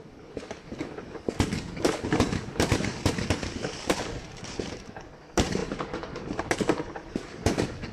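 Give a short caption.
Fireworks going off without a break: many bangs and crackles overlapping, several bursts at once.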